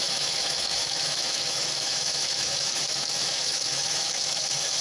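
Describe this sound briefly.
Whirlpool top-load washing machine filling.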